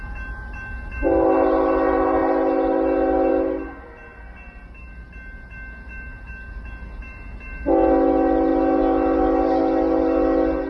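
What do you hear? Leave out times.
Union Pacific locomotive horn sounding the grade-crossing signal: two long blasts, a short one and a final long one, the last the loudest. Under the first three blasts the crossing's warning bell rings steadily. After the last blast the rumble of the approaching train grows louder.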